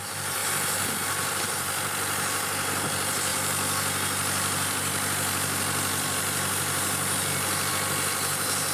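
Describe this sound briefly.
Wood-Mizer LT70 electric band sawmill running, powered by a diesel generator, with a steady low hum throughout.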